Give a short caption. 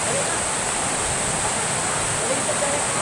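Steady rushing of a waterfall pouring into a pool, with faint voices of children swimming.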